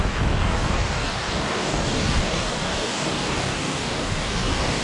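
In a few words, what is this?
waterfall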